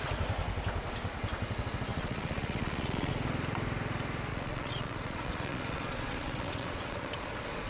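Kobelco SK200 excavator's diesel engine running with a steady, even pulse while the machine digs and lifts a bucketful of soil. A single sharp click about three and a half seconds in.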